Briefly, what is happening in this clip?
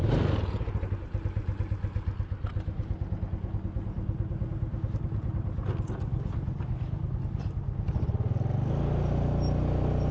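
Yamaha Mio scooter's small single-cylinder four-stroke engine: a few knocks and clatter of handling.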